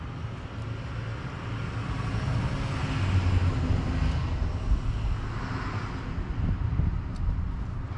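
A passing vehicle: a broad rushing noise with a low rumble that swells to a peak around the middle and then fades away.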